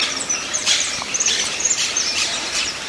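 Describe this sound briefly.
Birds chirping and calling outdoors, many short high chirps and quick whistled glides overlapping, over a steady background hiss.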